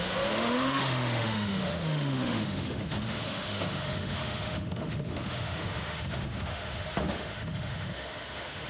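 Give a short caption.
Engine of a modified off-road 4x4 on big mud tyres revving hard several times, its pitch rising and falling with each blip of the throttle.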